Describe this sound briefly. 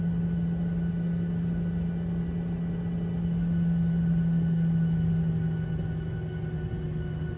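Boeing 737-800 engines heard from inside the cabin while the airliner taxis: a steady loud hum with a low droning tone.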